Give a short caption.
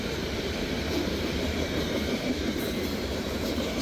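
CSX freight train's hopper cars rolling past close by: a continuous loud rumble of steel wheels on the rails that swells and eases slightly as the cars go by.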